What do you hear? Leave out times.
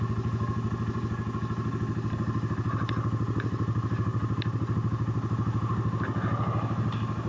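Motorcycle engine idling with a steady, even beat, and a few faint clicks along the way.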